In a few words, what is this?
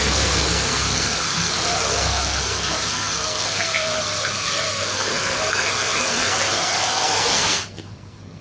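water stream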